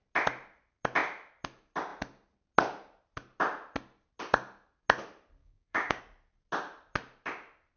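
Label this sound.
hits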